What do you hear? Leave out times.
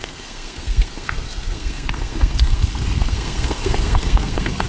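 Sliced onions frying in oil in a large aluminium pot, a steady sizzle with a low rumble beneath. Scattered sharp clicks and taps.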